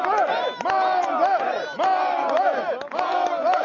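A large crowd of men shouting and yelling over one another, loud and continuous, with scattered hand claps.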